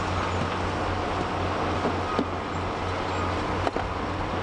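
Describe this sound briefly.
Heavy diesel engines of dump trucks and a crawler bulldozer running steadily, with scattered knocks and clatter of rock and soil falling.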